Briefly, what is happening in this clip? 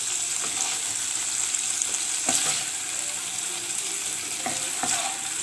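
Boneless chicken pieces sizzling steadily in butter and oil in a non-stick pan, with a few scrapes and taps of a wooden spatula as the pieces are scooped out.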